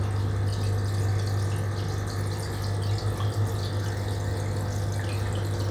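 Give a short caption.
Aqua One Maxi 103f internal aquarium filter running: a steady trickle and splash of moving water over a low, steady hum.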